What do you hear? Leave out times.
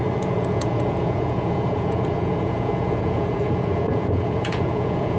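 Spoon stirring thick bean chili in a crock pot, wet squelching, with a few sharp clicks over a steady background hum.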